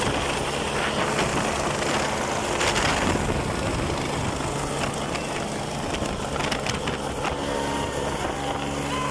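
Helicopter flying low overhead and moving off, its rotor and turbine engines running with a steady loud beating drone.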